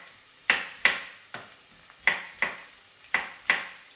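Kitchen knife chopping tomatoes on a wooden cutting board: a string of sharp knocks of the blade on the wood, often in pairs.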